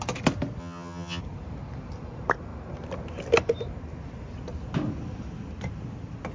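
Clicks and knocks of refuelling by hand: a Jeep's fuel door and filler cap being opened, then a gas-pump nozzle lifted from its holster and slotted into the filler neck. These are a handful of separate knocks, the loudest about three seconds in, over a low steady rumble.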